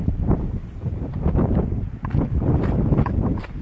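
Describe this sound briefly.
Wind buffeting the microphone in uneven gusts, with footsteps on a dirt path.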